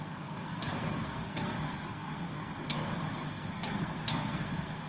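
Computer mouse button clicking six times at uneven intervals, each a short sharp click, over a faint low room hum.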